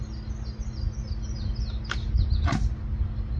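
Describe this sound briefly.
A songbird singing a quick run of short descending high notes against a faint steady outdoor hum.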